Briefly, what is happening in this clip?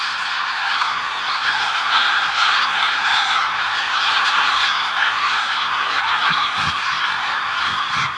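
Birds calling.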